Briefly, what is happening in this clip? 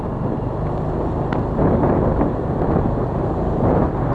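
Motorcycle engine running steadily while riding, almost buried under wind rushing over the microphone.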